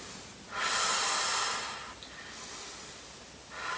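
A woman's Ujjayi yoga breathing, audible through the throat. There is one breath about a second in lasting about a second, and another begins near the end.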